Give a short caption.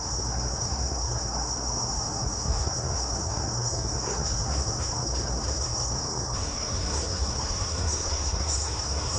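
A steady, high-pitched insect chorus that keeps going without a break.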